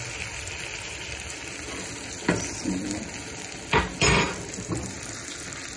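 Sliced onions frying in desi ghee in a small pan, a steady sizzle while a spoon stirs them, the onions still pale at the start of browning for a tarka. Two sharp knocks a little past halfway.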